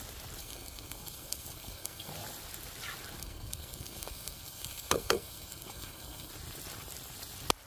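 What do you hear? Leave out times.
Thick onion-tomato masala paste bubbling and sputtering on a large iron tawa over a wood fire, being roasted until the oil begins to separate.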